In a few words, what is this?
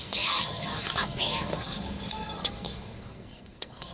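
whispering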